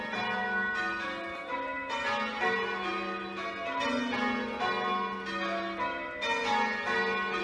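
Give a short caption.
A ring of six church bells, tenor 13 cwt in F sharp (front three cast by John Rudhall in 1810, back three by Mears and Stainbank in 1961), rung full circle in rounds and call changes. The strikes come in steady, repeated falling runs, heard from outside the tower.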